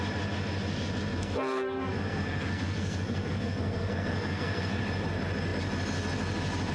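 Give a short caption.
Pacific National XR and BL class diesel locomotives hauling a loaded grain train: a steady engine drone with a constant high whine.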